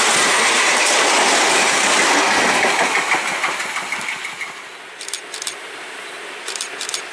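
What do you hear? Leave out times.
Victorian Railways R class steam locomotive R711 sounding its chime whistle, a chord of several tones.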